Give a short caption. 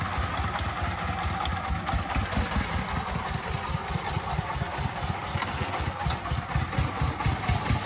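Single-cylinder diesel engine of a laden công nông farm truck running with a steady, even pulse as the truck manoeuvres.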